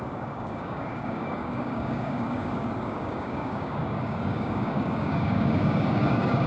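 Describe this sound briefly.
Qantas Boeing 737-800's twin jet engines at takeoff power, a rumbling roar that grows steadily louder as the jet rolls, lifts off and climbs out.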